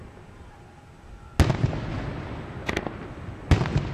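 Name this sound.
fireworks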